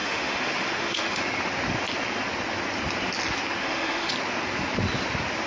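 A person eating a chicken leg: chewing and gnawing at the bone, with a few sharp mouth clicks and smacks, over a steady background hiss. A low thump comes near the end.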